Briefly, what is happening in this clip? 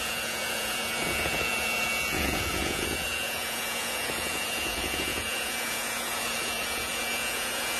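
Bear 5-speed electric hand mixer running steadily, its motor giving a high whine, beaters churning batter in a stainless steel bowl.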